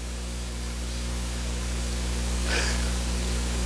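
Steady electrical hum and hiss from the church sound system's microphone channel, slowly growing a little louder, with a soft breath about three seconds in.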